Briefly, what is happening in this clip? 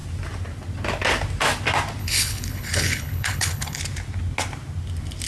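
Light plastic clicks and handling.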